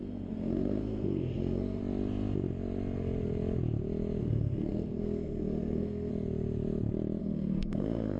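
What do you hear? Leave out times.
Kawasaki KLX D-Tracker's single-cylinder four-stroke engine revving up and down over and over while the bike is held in a circling wheelie, with a couple of sharp clicks.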